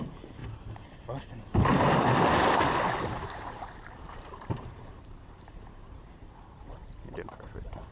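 Large alligator gar thrashing at the surface beside the boat: one loud splash starts about one and a half seconds in, lasts about a second and a half and fades out.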